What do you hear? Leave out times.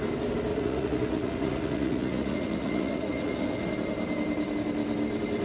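Diesel pickup truck engine held at high revs under heavy load, pulling a weight-transfer sled in a truck pull.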